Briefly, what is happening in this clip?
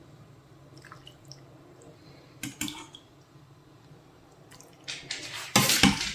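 A metal ladle scooping soup from a stainless steel pot and pouring it into a bowl.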